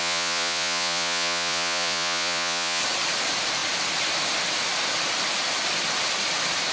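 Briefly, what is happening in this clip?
Small waterfall spilling over a stone wall into a rocky pool: a steady, unbroken rush of falling water, mostly a bright hiss with little low rumble.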